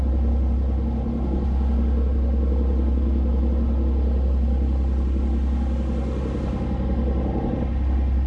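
Sportfishing boat's engines running under way: a deep, steady rumble, with a hiss of wind and water over it.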